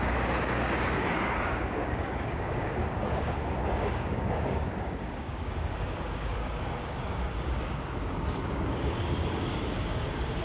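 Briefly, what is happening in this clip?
Hiroshima street trams and traffic running past a tram stop.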